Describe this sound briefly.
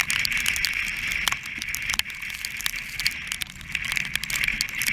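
Strong wind rumbling on the microphone.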